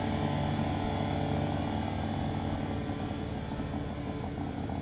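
Harley-Davidson V-twin motorcycle engine running at a steady cruising speed while riding, picked up by a phone in the rider's backpack; it gradually grows quieter over the last couple of seconds.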